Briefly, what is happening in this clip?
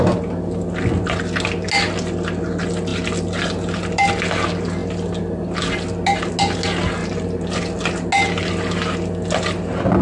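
Metal spoon stirring and scraping through chicken salad in a ceramic bowl, clinking against the bowl at irregular intervals.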